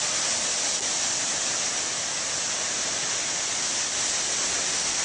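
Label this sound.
ocean surf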